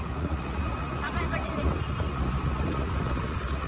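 Wind buffeting the phone microphone on a moving scooter, a loud, uneven low rumble mixed with the scooter's running and surrounding road traffic.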